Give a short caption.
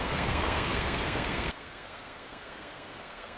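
Thunderstorm.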